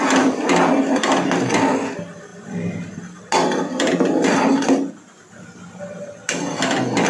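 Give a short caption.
A steel ladle stirring and scraping around a nonstick pot of hot, frothing milk, in three spells of rapid scratching with short pauses between.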